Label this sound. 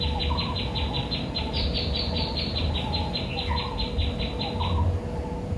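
animal call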